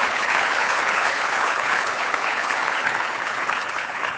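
Congregation applauding: steady, dense clapping that starts to die away near the end.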